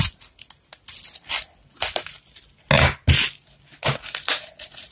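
A small package being torn open by hand: short bursts of tearing and crinkling, loudest twice about three seconds in.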